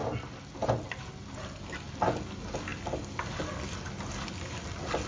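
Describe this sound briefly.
Cicada nymphs frying in oil with garlic fish sauce, sizzling steadily, while chopsticks stir them and click irregularly against the pan's mesh lining.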